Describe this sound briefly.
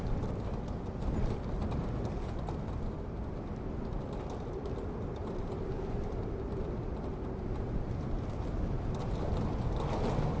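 Snowstorm wind ambience: a continuous low rumble of wind, with scattered light ticks and knocks throughout.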